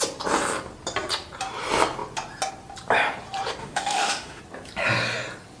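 Close-up mouth sounds of eating curry noodles: slurping noodles off a fork, then wet chewing and smacking in a string of short bursts, with a fork clinking on the pan.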